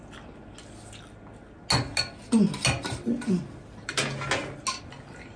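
Eating utensils clinking and scraping against a dish while noodles are picked up, a quick run of clinks starting about two seconds in and lasting about three seconds.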